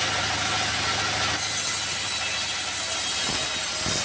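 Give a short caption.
Portable bandsaw sawmill running, its stationary diesel engine driving the band blade with a steady hum.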